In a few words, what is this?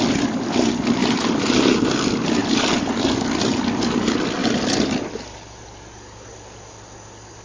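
trolling motor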